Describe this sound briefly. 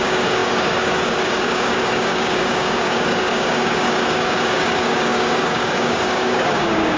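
Mahindra 8560 tractor's diesel engine running.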